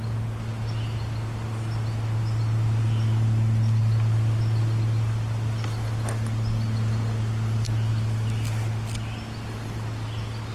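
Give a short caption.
Outdoor ambience along a wooded track: a steady low hum that swells and fades, with faint high chirps and a few sharp clicks.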